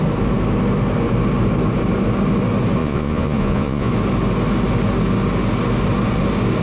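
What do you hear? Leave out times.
TIG welding arc running steadily through a long weld pass on a metal sheet, over a constant low machine hum.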